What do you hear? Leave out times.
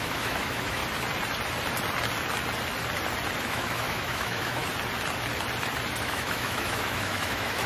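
Steady rain falling, an even hiss that holds constant with no thunder or sudden drops standing out.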